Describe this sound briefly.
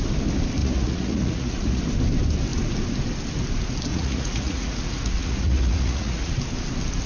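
Moderate thunderstorm: steady rain hissing throughout, with rolling thunder.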